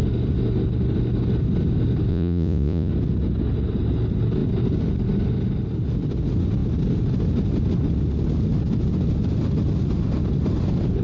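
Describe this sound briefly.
Honda NC750X DCT's parallel-twin engine running at road speed, a steady low drone mixed with wind rush on the microphone.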